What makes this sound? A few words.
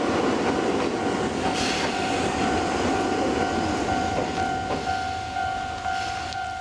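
level crossing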